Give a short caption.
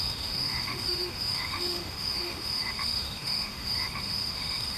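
Night chorus: frogs croaking in short runs of three or four calls over a steady, high, rapidly pulsing insect trill.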